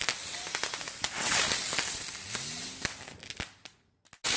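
Ground firework going off: a rapid, irregular series of sharp pops and cracks, with a rushing hiss that swells about one and a half seconds in. The sound cuts out abruptly for about half a second near the end.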